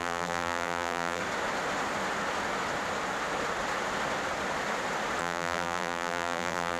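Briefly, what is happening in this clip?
Heavy rain falling steadily on a road, an even, unbroken hiss.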